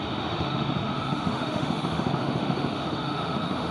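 A heavy engine running steadily, with a rapid low pulsing under a constant high whine.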